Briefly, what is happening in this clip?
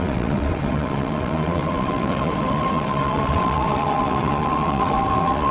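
Inside an Osaka Metro 400 series subway car as it slows into a station: steady electric whine of the inverter and traction motors over the running rumble of the car.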